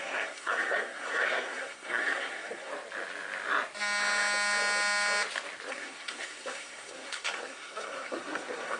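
Several puppies tussling over a towel, with short uneven bursts of puppy growls and whines. About three and a half seconds in, a steady flat buzzing tone, the loudest sound here, runs for about a second and a half and stops.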